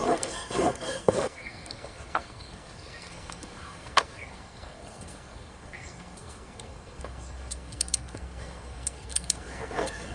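Light handling sounds of thin rolled dough rounds being lifted, laid on a wooden board and brushed with oil: soft rustles and small clicks, with one sharp click about four seconds in and a quiet stretch in the middle.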